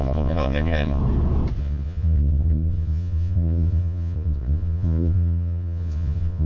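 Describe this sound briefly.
Tuned Mk7 VW Golf GTI's turbocharged 2.0-litre four-cylinder, heard from inside the cabin under hard acceleration. It revs up again and again, its pitch dropping sharply at each upshift.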